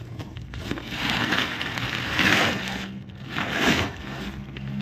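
Dry banana leaves and undergrowth rustling and crackling as they are pushed through by hand, in a few loud rustles each a second or two long.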